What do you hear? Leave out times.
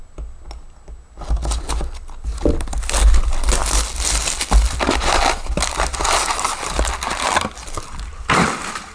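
Crinkling and tearing of wrapping as a sealed hockey card box is slit open and its foil card packs are pulled out, rustling.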